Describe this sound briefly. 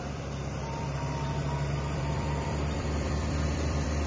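Farm tractor's diesel engine running steadily under load while tilling a flooded rice paddy, growing louder as the tractor approaches.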